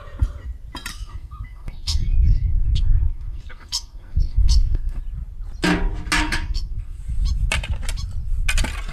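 Chickens clucking and calling, with one longer pitched call about six seconds in. Near the end, a shovel scrapes and cuts into dry, stony soil.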